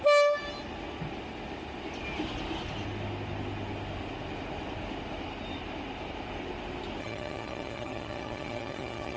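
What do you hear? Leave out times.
Diesel locomotive idling steadily.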